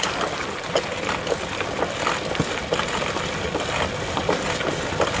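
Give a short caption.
Mountain bikes riding on a trail: scattered clicks and knocks from the bikes over a steady hiss.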